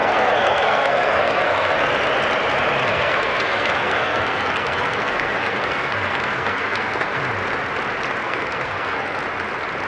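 An audience applauding steadily, the clapping slowly tapering off toward the end.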